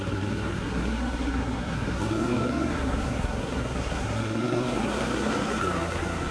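Triumph Scrambler 1200 XE's parallel-twin engine pulling at low revs with a deep pop-pop-pop beat. The revs rise and ease off twice, about one and a half seconds in and again about four and a half seconds in.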